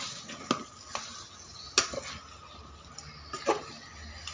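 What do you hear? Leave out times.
A metal spoon scraping and knocking against an aluminium rice cooker pot while raw chicken pieces are stirred, with a steady sizzle of the chicken cooking in the pot.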